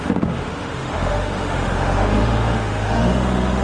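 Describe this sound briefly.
Peterbilt 379 semi's Cummins N14 inline-six diesel pulling through a shallow creek crossing, growing louder as the truck comes closer, over the steady rush of water and tyre spray.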